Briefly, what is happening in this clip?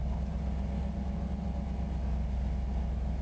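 Dodge B300 van's custom-built 360 cubic-inch V8, fitted with headers, heard from inside the cab.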